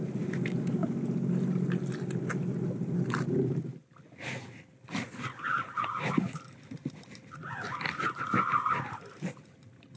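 A jet ski engine idles steadily, then cuts off about three and a half seconds in. Scattered clicks and two short rasping runs follow from the spinning reel as a hooked fish is played on the bent rod.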